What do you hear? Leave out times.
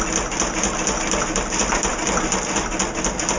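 Sewing machine stitching a long seam through layers of kite fabric: steady motor hum under fast, even needle clatter.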